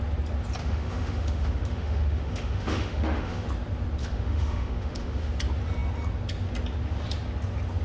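Scattered light clicks of metal chopsticks against each other and the tableware while eating, over a steady low hum. A brief hiss comes about two and a half seconds in.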